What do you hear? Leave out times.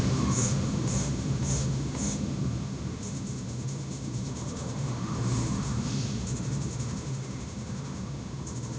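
A pencil sketching on paper: short, scratchy strokes that come in irregular runs with brief pauses between them.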